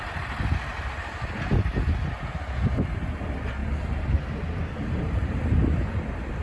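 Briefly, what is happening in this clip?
Steady low rumble and running noise of a railway carriage travelling slowly, heard from on board.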